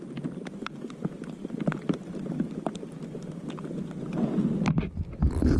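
Scattered raindrops tapping irregularly, picked up by a microphone carried in a hoodie pocket. About four and a half seconds in there is a knock, then loud muffled rustling of the clothing around the microphone.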